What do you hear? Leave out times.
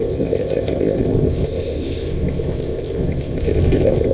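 Scuba regulator breathing heard underwater.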